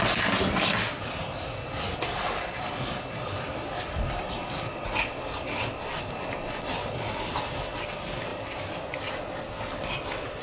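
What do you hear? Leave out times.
Dry rub shaken from a foil seasoning packet onto raw beef ribs: faint rustling of the packet and pattering of falling granules.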